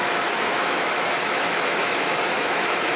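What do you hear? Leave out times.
Engine of a tree service's crane truck running steadily: a constant loud mechanical noise with a steady whine through it.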